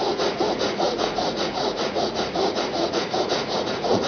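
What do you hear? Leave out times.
Rapid, rhythmic, forceful breathing in and out through the nose.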